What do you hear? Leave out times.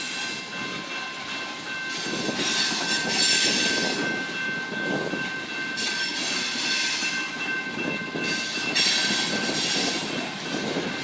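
Canadian Pacific freight train of tank cars and covered hoppers rolling past, its wheels clattering and rumbling on the rail with recurring louder surges.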